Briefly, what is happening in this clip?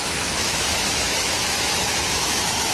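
River water rushing over small cascades.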